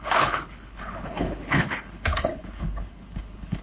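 A few scattered light knocks and clicks of a kitchen knife and a tin can being handled on a counter, loudest about half a second in and just before two seconds in, as the knife is set up to open the can.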